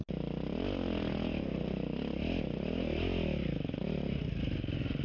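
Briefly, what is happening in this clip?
Off-road motorcycle engine heard from the rider's own bike, revving up and down over a rough trail.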